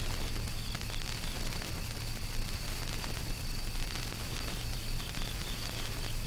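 Ambient noise soundscape from a Raspberry Pi noise generator: a steady crackling hiss with scattered sharp clicks over a low steady hum.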